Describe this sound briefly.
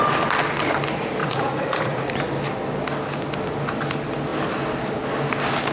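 Soft paper rustles and small clicks as the pages of a book are leafed through.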